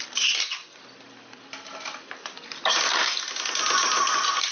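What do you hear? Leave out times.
Sheet steel being handled and trimmed on a mechanical guillotine shear: metallic clanks, clinks and rattles of the sheets on the steel bed, broken by several louder stretches of steady noise.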